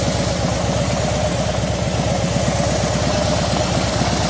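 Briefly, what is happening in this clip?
Harley-Davidson air-cooled 45-degree V-twin running at low speed with a low, even pulse.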